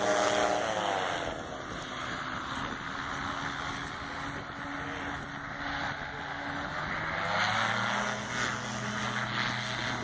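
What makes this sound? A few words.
propeller car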